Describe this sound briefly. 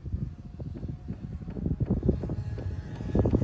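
Electric RC Spitfire on a 5S battery making a low pass.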